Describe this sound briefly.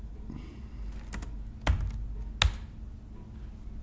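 Keystrokes on a computer keyboard, coming singly and in short irregular runs, over a faint steady low hum.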